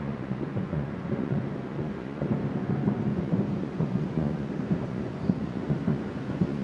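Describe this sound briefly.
Distant fireworks finale: many shell bursts overlapping into a continuous rolling rumble, like thunder.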